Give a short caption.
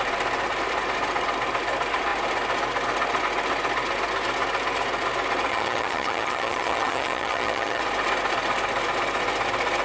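Sewing machine running steadily without a pause, the needle stitching in a fast, even rhythm.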